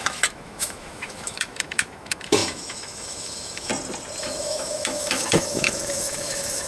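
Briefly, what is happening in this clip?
Quick clicks and clinks of small hard objects being handled.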